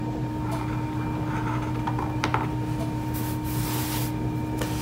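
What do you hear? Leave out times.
Marker pen strokes scratching on paper and the sheet and a hand brushing across the tabletop.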